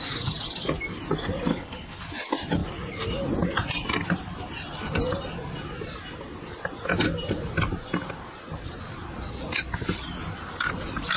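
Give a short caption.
Steel parts of a manual chain hoist's housing being handled and fitted together.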